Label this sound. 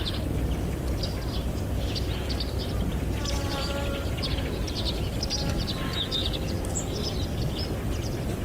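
rooster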